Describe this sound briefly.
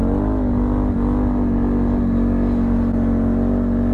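ATV engine running steadily under load while riding on snow.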